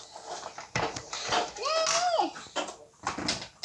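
Large plastic toddler building blocks clicking and knocking as they are pressed and stacked together. About halfway through there is a short rising-and-falling vocal sound.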